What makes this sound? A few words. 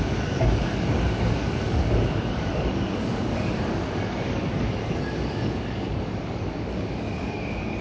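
train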